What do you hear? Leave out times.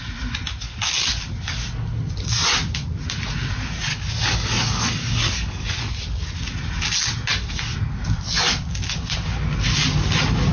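White athletic tape being pulled off the roll and torn by hand into strips: short rasping rips come again and again at irregular intervals.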